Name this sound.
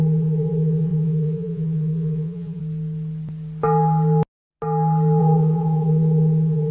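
bell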